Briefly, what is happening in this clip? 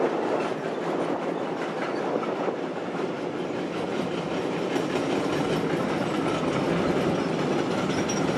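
A long freight train of covered wagons rolls past, with a steady rumble and rattle of wagon wheels on the rails.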